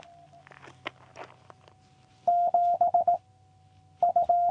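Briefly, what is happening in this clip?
Morse code (CW) tones from a QCX Mini ham transceiver's speaker: a single pitched beep keyed in quick dits and dahs.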